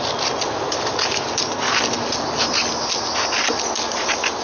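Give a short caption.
Knife carving a wooden spoon blank: a series of short, irregular cutting snicks as shavings are sliced off.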